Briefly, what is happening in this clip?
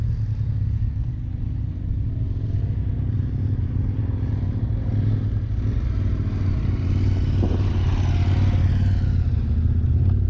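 Large adventure motorcycles running on a gravel track: a steady engine hum with wind and gravel noise.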